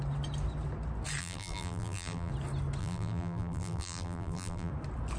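Mealtime eating sounds: scattered clicks and clinks of utensils against dishes, with crunchy chewing of a raw-vegetable salad, over a low steady hum that stops about four and a half seconds in.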